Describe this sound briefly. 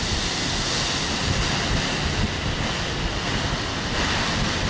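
Wind buffeting the microphone: a dense, gusty low rumble.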